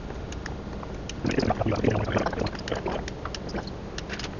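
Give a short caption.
Small sharp metal clicks and ticks of a screwdriver working screws out of a cryostat's metal radiation shield, scattered irregularly, over a steady low hum.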